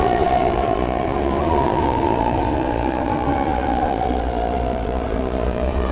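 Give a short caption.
Legacy BART subway train with a whining drive and rumbling wheels on the rails; the whine rises in pitch as the train pulls away.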